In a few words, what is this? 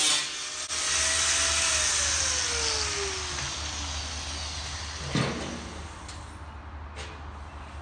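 angle grinder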